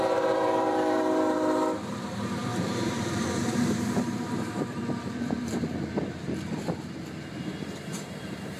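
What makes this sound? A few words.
freight train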